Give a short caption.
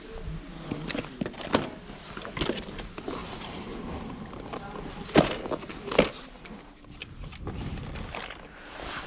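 Boxes and tins of cat food knocking and clattering into a wire shopping trolley as it is loaded from the shelves: a string of irregular sharp knocks.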